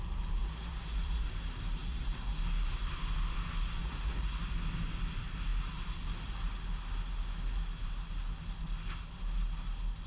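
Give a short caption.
Motorcycle engine running while riding up a mountain road, with wind rushing over the camera microphone.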